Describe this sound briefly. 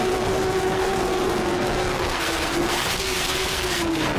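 FPV quadcopter's electric motors and propellers whining loudly, the pitch rising and falling constantly with the throttle.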